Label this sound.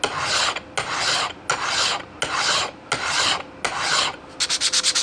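filing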